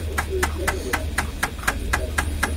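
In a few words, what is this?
floppy drive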